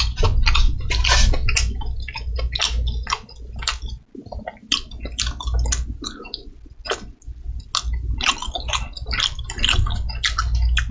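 Chewing a mouthful of jjapaghetti noodles with mozzarella cheese: soft, wet mouth clicks come irregularly, many times over.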